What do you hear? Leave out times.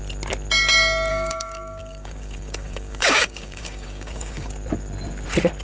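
Clicks and knocks of a zipper and fabric being handled and set under the presser foot of an industrial sewing machine, over the steady hum of the machine's motor.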